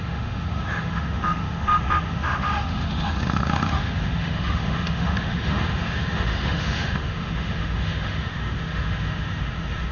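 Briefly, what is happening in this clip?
Motorcycles running at riding pace in a large group, among them a 2015 Triumph Bonneville T100, with a steady low rumble.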